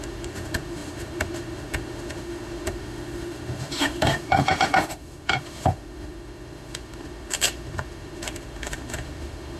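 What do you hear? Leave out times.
Hand carving tools cutting and scraping into a wood-burned red oak plaque, taking off the charred surface layer: scattered sharp clicks and short scrapes.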